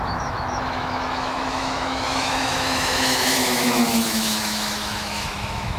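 ASM F7F Tigercat twin-engine RC scale model plane making a low, fast pass: the steady drone of its engines and propellers swells to its loudest about four seconds in, then drops in pitch as it goes by and fades.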